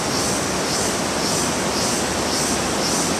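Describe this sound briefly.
Steady roar of a waterfall's rushing water.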